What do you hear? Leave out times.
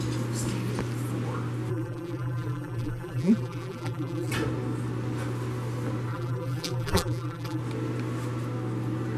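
Scattered metal clinks and knocks of wrenches and steam piping as an insulated pipe section is unbolted at its flange and lifted down.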